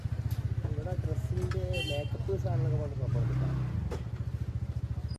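A small motorcycle engine idling close by, a steady rapid low pulsing, with voices around it; it cuts off suddenly near the end.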